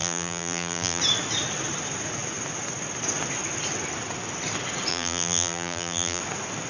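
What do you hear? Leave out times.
Steady, high-pitched chorus of insects, one continuous shrill buzz that never lets up.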